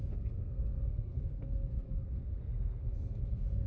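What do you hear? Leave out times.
Car driving slowly, heard from inside the cabin: a steady low engine and road rumble with a faint steady hum, and scattered small clicks and rattles throughout.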